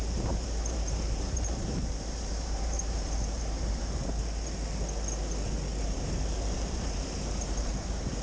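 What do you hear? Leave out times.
Willys Jeep driving on a wet road, heard from inside the cab.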